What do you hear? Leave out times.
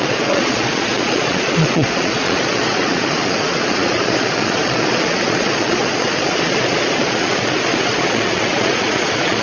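Steady rush of a mountain trout stream pouring over rock ledges in a small cascade.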